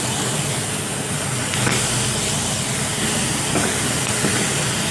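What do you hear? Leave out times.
Grated carrots and sugar sizzling in a non-stick wok as a silicone spatula stirs them, a steady hiss with a few light taps of the spatula on the pan.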